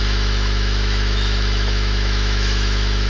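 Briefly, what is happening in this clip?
Steady electrical mains hum: a low, unchanging drone with a stack of overtones, and nothing else.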